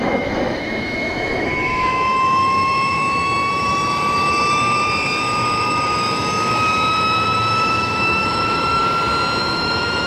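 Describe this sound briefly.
BAE Hawk jets passing overhead in formation: the steady rushing noise of their Adour turbofan engines, with a high whine that climbs slowly in pitch.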